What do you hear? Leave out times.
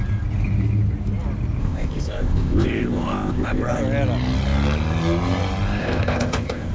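A motor vehicle engine idling, a steady low hum.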